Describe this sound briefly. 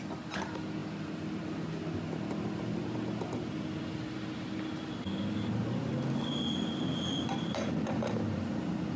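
Metal clinks and knocks as a refrigerator compressor's parts are handled: the stator and pump assembly is set into the steel shell and the domed steel lid fitted on.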